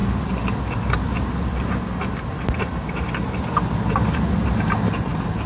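A man chewing a bite of breaded chicken tender: faint mouth noises and small scattered clicks over a low background hum, with one sharp click a little before the middle.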